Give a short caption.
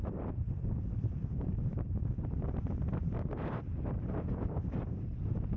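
Wind buffeting the microphone during a fast mountain-bike descent on a gravel road. Mixed in is the steady rattle of tyres and bike over loose stones.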